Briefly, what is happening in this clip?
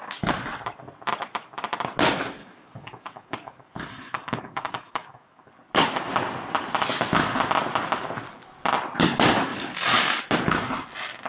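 New Year's Eve fireworks and firecrackers going off: sharp bangs amid rapid crackling.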